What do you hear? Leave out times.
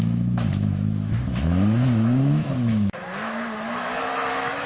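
Racing car engines revving hard, their pitch rising and falling again and again through gear changes and lifts, with tyres skidding and people's voices. The sound changes abruptly several times as a different car takes over.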